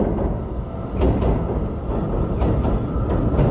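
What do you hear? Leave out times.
Electric commuter train running along the tracks beside the platform, with a rumble and wheels clacking over rail joints.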